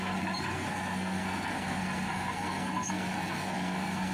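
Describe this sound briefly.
HBXG crawler bulldozer's diesel engine running steadily under load as the blade pushes soil, with a low, pulsing engine note.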